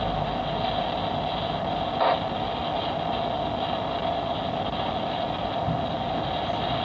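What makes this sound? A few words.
freight train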